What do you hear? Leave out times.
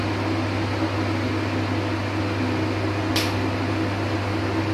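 Steady hum and whir of a running electric fan, with a constant low drone under an even hiss.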